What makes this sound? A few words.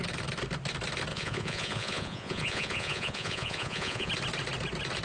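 bird wings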